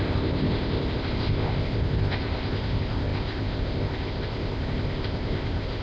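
Steady cockpit noise of an Airbus A320 rolling out on the runway after landing: the rumble of the wheels on the runway and air noise, with the engines at idle as the airliner slows to taxi speed.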